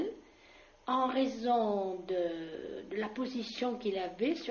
à propos de mimi jrm